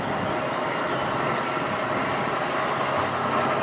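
Massey Ferguson tractor's diesel engine running steadily under load as it pulls a plough through the soil.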